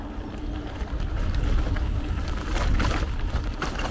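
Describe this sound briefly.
Mountain bike riding along with the rattling clicks of the bike over the road surface, under a steady low rumble of wind on the camera microphone.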